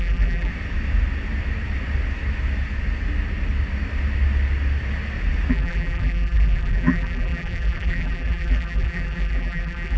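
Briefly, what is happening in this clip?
Steady rushing of a cruise ship's wake churning behind the stern, with wind buffeting the microphone in an uneven low rumble.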